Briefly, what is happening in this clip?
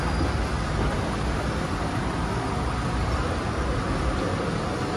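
Steady ambient noise of an indoor arcade: an even low rumble with a hiss over it and no distinct events.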